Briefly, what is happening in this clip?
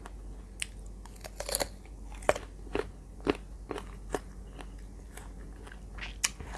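Crisp crunching and chewing of firm unripe green mango slices coated in chili-salt, eaten close to the microphone, with sharp irregular crunches as each bite breaks.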